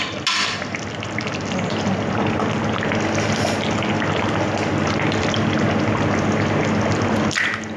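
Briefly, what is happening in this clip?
Masala gravy sizzling and bubbling steadily in a steel kadhai, cooked until the oil separates on top.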